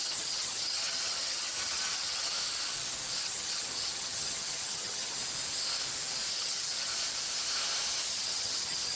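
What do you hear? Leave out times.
Handheld angle grinder grinding metal: a loud, steady grinding hiss, with a thin high whine that comes and goes.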